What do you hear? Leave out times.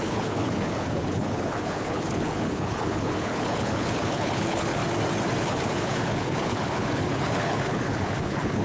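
Steady engine and road noise heard from on board a moving vehicle, a continuous low rumble.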